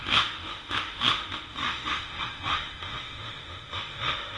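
Dirt bike engine running at low speed, with uneven pulses a few times a second and a rattle.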